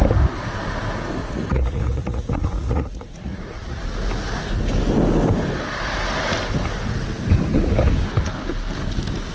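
Loaded Icarus longboard rolling and carving over asphalt: a steady low rumble from the wheels on the rough surface, mixed with wind buffeting the microphone, and a few sharp knocks.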